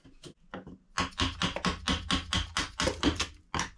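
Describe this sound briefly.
Hammer tapping a chisel into a wooden post and log wall.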